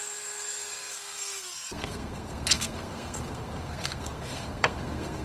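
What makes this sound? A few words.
screwdriver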